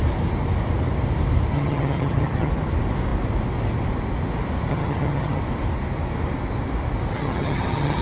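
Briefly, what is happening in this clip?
Freight train of tank wagons rolling past close by.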